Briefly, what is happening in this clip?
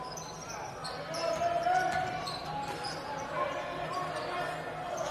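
Basketball dribbled on a hardwood gym floor during live play.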